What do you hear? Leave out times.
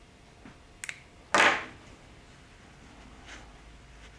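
A quick double click.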